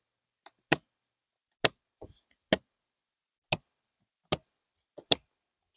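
Plastic snap latches on a hard equipment case being flipped open one after another: about eight sharp clicks, roughly one a second, some in quick pairs.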